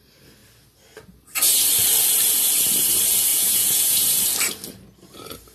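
Bathroom sink tap turned on, water running steadily into the basin for about three seconds, then shut off.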